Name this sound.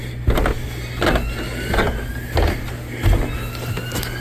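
carbon monoxide alarm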